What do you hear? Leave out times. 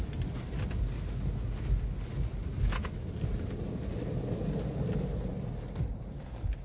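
Rotating brush of a PDQ ProTouch Tandem car wash scrubbing across the windshield and body, heard from inside the car: a low rumble with water spattering on the glass.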